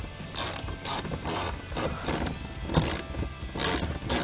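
Hand ratchet wrench clicking in short strokes, about two a second, as screws are snugged into the plastic fender trim.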